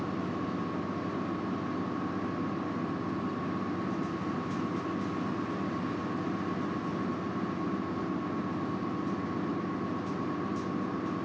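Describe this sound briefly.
Cabin noise of a New Flyer D40LF transit bus cruising at highway speed: its Cummins ISL six-cylinder diesel and Allison B400R automatic transmission running steadily under road and tyre noise, with a steady high whine throughout.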